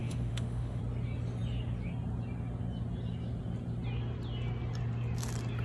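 Steady low mechanical hum, like machinery running, with a few faint bird chirps and light clicks over it.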